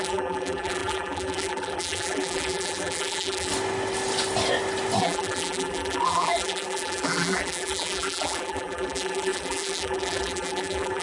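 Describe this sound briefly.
Water running from a hose and splashing over a person's body and onto the ground, with a steady hum underneath.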